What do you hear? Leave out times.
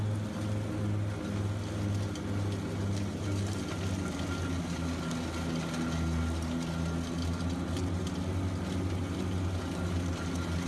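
Grasshopper 325D mower's diesel engine running steadily at working speed with the Power Vac collection blower drawing up leaves and grass debris.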